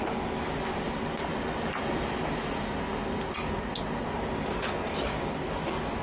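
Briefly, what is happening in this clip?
Chewing and mouth sounds of a person eating, with scattered sharp clicks of chopsticks against dishes.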